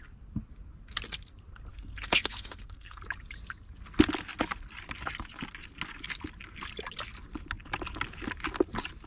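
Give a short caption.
Hands sloshing and splashing in shallow muddy water, with scattered irregular wet clicks and small splashes.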